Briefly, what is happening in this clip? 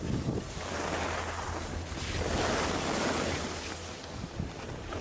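Wind buffeting the microphone of a skier's moving camera, swelling and easing, over the hiss of skis sliding on snow.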